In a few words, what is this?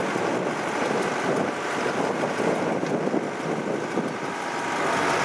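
combine harvester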